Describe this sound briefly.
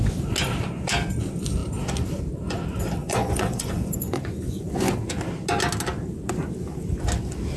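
Socket wrench clicking and clinking against bolt heads as the bolts of an aluminium engine crankcase cover are tightened one by one: short, sharp clicks at irregular intervals, some in quick little clusters.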